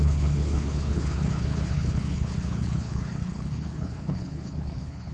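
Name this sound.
vehicle engine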